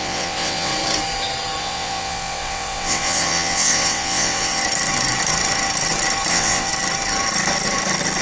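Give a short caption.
Mini milling machine running.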